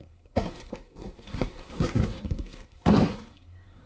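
Cardboard boxes being handled: a few light knocks and scrapes, then a loud thud about three seconds in as a boxed robot vacuum is set down on the table.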